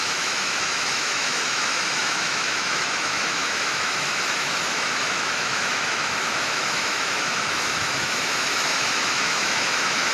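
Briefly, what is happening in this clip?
Torrential hailstorm.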